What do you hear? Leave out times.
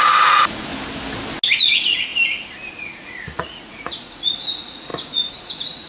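Magimix food processor motor spinning up.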